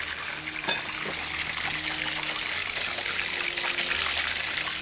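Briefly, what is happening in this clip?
Kellaj pastries sizzling steadily as they fry in hot oil in a frying pan, with a few sharp pops.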